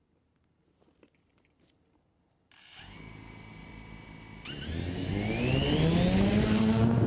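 DJI Phantom 2 quadcopter's motors and propellers starting up about two and a half seconds in with a steady whir, then rising in pitch and getting much louder as it throttles up and lifts off. Near silence before the motors start.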